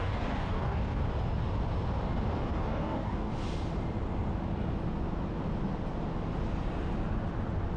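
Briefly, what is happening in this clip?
Car driving on a city street: a steady rumble of engine and tyre noise with surrounding traffic.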